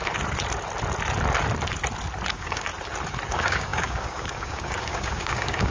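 Wind buffeting an outdoor microphone: a steady low rumble and hiss, with irregular short ticks and knocks scattered through it.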